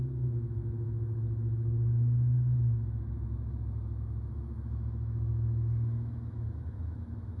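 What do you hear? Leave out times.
Low diesel engine drone from the slowly approaching Norfolk Southern locomotive, mixed with cars passing on the adjacent road.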